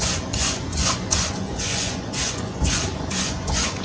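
Spatula stirring and scraping jaggery as it melts with ghee and a little water in a non-stick frying pan: soft swishing strokes about three times a second.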